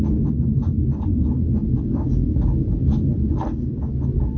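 Felt-tip pen writing letters on paper: a run of short, irregular scratching strokes over a steady low rumble.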